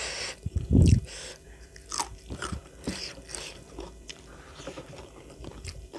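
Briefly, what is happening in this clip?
Close-miked eating of raw vegetables and rice: crisp bites and crunches with wet chewing between them, coming in irregular clusters.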